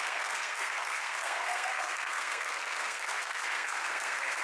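Audience applauding steadily, a dense, even clapping from a large crowd.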